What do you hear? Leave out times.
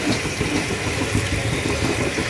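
Jackfruit pieces in masala sizzling as they are sautéed in a pressure cooker.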